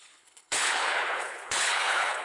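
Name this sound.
gunshots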